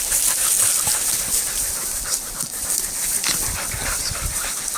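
Several Norwegian Elkhounds panting close by, with rustling in the grass as they jostle, and one sharp click about two and a half seconds in.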